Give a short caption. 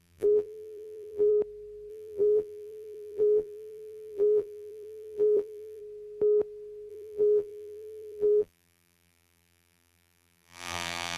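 A countdown-leader tone.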